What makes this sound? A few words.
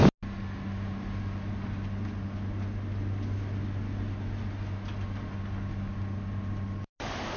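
ship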